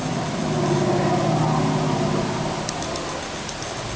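An engine hum that swells about half a second in and fades away by about three seconds, as a motor vehicle passing by would. Faint high ticking runs under it.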